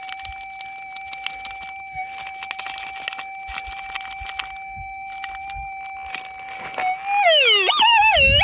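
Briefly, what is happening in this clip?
Metal detector's steady threshold tone, with dirt and gravel crackling and ticking as soil is dumped from a scoop.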